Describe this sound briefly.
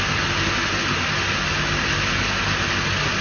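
Small portable speaker wired to an iPhone by a Lightning-to-3.5 mm aux cable, giving out a steady hiss with a low hum while the phone plays a video with no speech.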